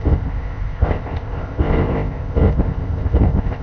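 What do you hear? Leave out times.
Interior running noise of a JR 683 series 4000-subseries limited express electric train at speed, heard inside the passenger car: a steady low rumble with the repeated clatter of the wheels on the rails.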